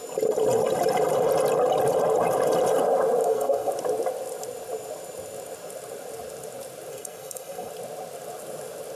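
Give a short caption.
Scuba diver breathing through a regulator underwater, heard through the camera housing: short hissing inhalations alternate with longer, louder gushes of exhaled bubbles, about three full breaths.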